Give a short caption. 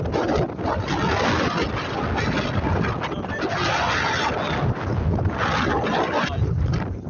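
Wind buffeting the microphone on the open deck of a catamaran ferry under way, over a steady low rumble of the boat's engines and water.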